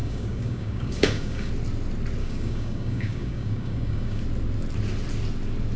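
Steady low hum, with a single sharp click a little over a second in.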